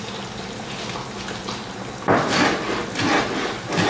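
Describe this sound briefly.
Food sizzling in a hot pan.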